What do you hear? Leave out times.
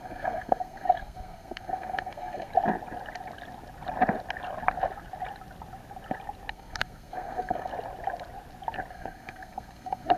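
Muffled underwater water noise heard through a waterproof action-camera housing.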